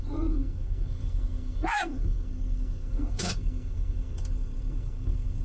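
A dog barks sharply twice, about two seconds and three and a half seconds in, over the steady low hum of an idling engine.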